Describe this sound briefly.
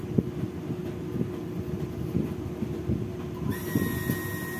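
A steady whine with a low hum from a running machine or appliance.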